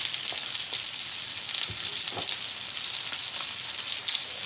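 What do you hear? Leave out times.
Chicken pan-frying in hot oil: a steady sizzle dotted with many small crackles and pops as the grease spatters.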